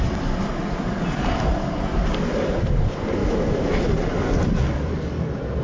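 Skateboard wheels rolling over a rough road, with a few clicks from bumps and wind on the microphone.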